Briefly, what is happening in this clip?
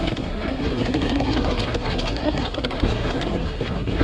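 Rockrider AM100 hardtail mountain bike ridden along a dirt singletrack: wind buffeting the microphone over the rumble of tyres on the trail, with a steady stream of rattles and knocks as the bike bounces over the bumps.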